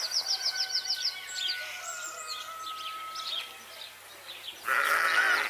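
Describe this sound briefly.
Farmyard ambience: songbirds chirping and trilling throughout.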